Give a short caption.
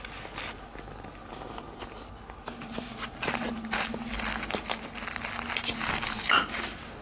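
Crinkly plastic food packaging being handled and crumpled, in scattered crackling bursts.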